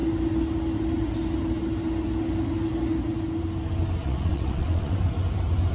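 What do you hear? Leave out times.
Steady rumble and hum heard inside a Tri-Rail commuter train coach as the train rolls past a station and gathers speed.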